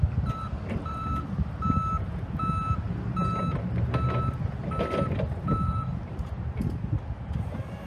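Hyster electric forklift's reverse alarm beeping: eight short beeps of one pitch, about three-quarters of a second apart, starting about half a second in and stopping about six seconds in, over a low rumble.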